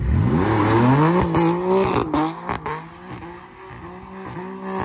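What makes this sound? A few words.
car engine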